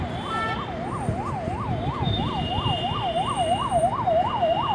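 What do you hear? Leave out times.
Emergency vehicle siren in a fast yelp.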